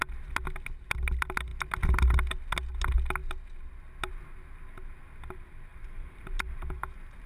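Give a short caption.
Downhill mountain bike running fast down a dirt trail: steady wind and tyre noise on a helmet-mounted microphone, with the bike's chain and frame rattling over bumps.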